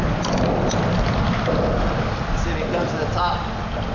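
Boat's outboard motor running under way, a steady low rumble mixed with wind buffeting the microphone, with a couple of sharp clicks about half a second and a second in.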